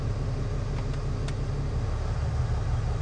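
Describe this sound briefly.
Mercedes R350's V6 engine idling steadily, heard from inside the cabin.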